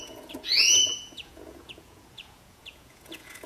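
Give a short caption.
Budgies in a nest box calling.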